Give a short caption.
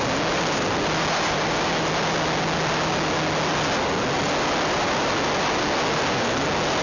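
Sound from a small camera riding on a radio-controlled model plane in flight: loud, steady wind rush over the microphone with the hum of the motor and propeller underneath, its pitch stepping up and down a few times.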